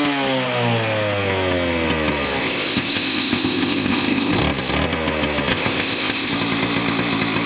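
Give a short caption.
Hilti two-stroke gas cut-off saw revved over and over, its pitch winding down after each rev.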